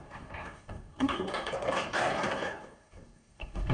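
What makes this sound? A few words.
knocking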